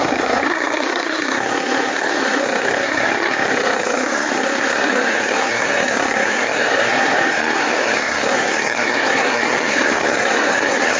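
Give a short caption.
JLD cordless reciprocating saw cutting through a thick block of wood without pause. A steady high motor whine, wavering slightly as the load changes, sits over the rasp of the blade.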